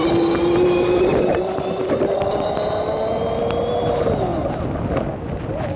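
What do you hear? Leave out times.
Homemade electric bike's brushless motor, driven by a Hobbywing Platinum 200A speed controller, whining as the bike is ridden.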